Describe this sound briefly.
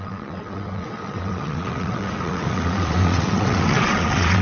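A motor vehicle passing by.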